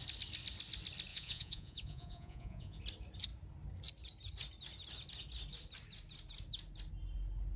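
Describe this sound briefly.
Velvet-fronted nuthatches calling.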